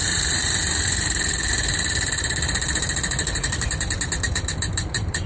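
Prize wheel spinning, its pointer ticking against the pegs: a fast run of clicks that slows into separate, ever wider-spaced ticks until the wheel stops near the end.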